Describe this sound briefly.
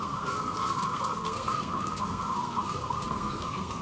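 Chorus of many zebra doves (perkutut) cooing at once from their contest cages, merging into a continuous warbling trill pitched around 1 kHz, over a low crowd murmur.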